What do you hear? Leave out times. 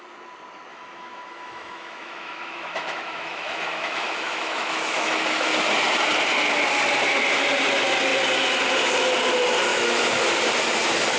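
Tobu 10030 series electric train running in and passing close while slowing for a station stop. Its traction motor whine falls steadily in pitch, and the wheels clack over rail joints.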